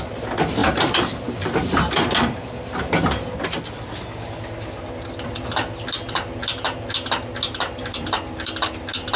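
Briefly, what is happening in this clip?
S1115 single-cylinder diesel engine running.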